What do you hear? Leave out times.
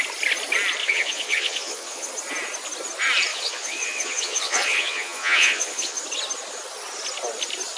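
Several songbirds chirping and calling over one another in many short, quick notes, with a thin, steady, high whine behind them.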